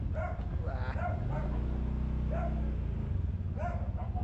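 A dog barking repeatedly in short barks, over the steady low hum of a vehicle engine running.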